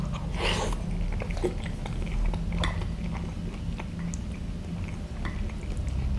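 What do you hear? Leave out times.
Close-up chewing and wet mouth smacks of a person eating macaroni in ketchup, scattered short clicks, over a steady low hum.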